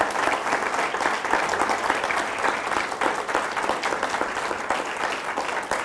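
An audience in a lecture hall applauding, many people clapping at once, steady and sustained, at the close of a talk.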